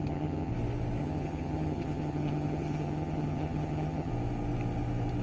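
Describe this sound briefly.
Ruud Achiever RP14 heat pump's outdoor unit in its defrost cycle: the compressor hums steadily with the outdoor fan stopped.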